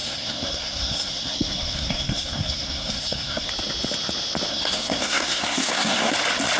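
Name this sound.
horse hooves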